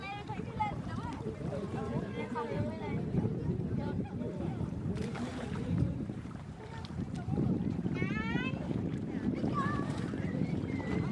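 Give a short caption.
Wind noise on the microphone, a steady low rush, with high-pitched voices calling out now and then over it.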